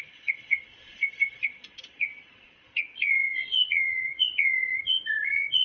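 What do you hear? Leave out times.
Young wild white-rumped shama (murai batu) giving taunting calls.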